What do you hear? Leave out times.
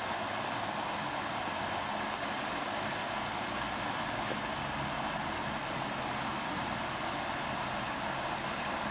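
Floodwater surging up out of a flooded manhole and pouring across the road in a steady rush, with car engines running low underneath.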